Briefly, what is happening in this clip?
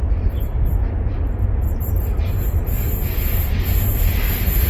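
Freight train approaching from a distance on a curved line: a steady low rumble.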